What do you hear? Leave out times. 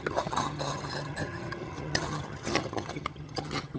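Two small cardboard juice cartons crackling and crumpling as they collapse while being sucked empty through straws, with sucking noises from the straws: a rapid, irregular crackle.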